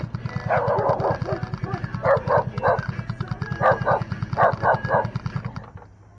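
Terrier barking, a string of short, sharp barks in quick bursts, over a low, rapidly pulsing hum that stops about six seconds in.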